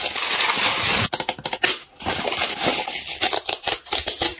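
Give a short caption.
Clear plastic wrapping crinkling and tearing as a strawberry-shaped plastic tray is unwrapped by hand.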